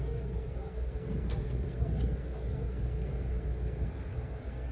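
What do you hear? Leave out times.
A steady low engine rumble with a constant hum, from a motor running without change.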